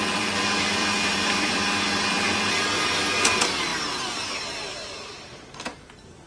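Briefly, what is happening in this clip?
Bosch stand mixer running steadily as it beats cake batter.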